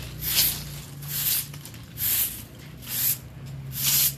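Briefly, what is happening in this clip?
A stick broom of thin stiff ribs sweeping dry mango leaves across a concrete floor.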